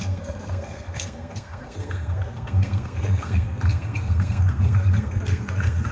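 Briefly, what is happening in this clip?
Plarail battery toy freight train running on plastic track: the locomotive's small electric motor whirs steadily while the wheels and the wagons loaded with drink cans click and rattle as they roll by.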